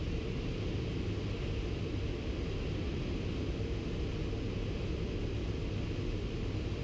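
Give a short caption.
Turbine Thrush crop-spraying plane's turboprop engine and propeller running at steady power, heard from inside the cockpit as a loud, unchanging drone.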